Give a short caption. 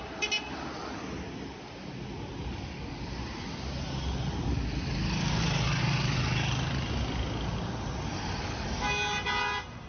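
Busy street traffic.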